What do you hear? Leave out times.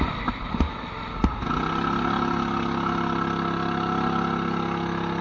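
Go-kart engine running hard.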